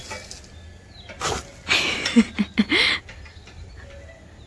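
Domestic cats at a cardboard box: three short noisy bursts and a few brief low calls that rise and fall in pitch, all around the middle.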